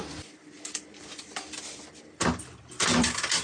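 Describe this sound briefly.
A wooden door's lock and latch being worked.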